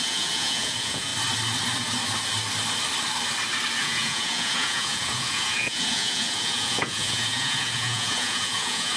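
Band saw ripping a small bark-covered log lengthwise: steady sawing noise over a low motor hum that comes and goes as the log is fed through. A sharp click about six and a half seconds in.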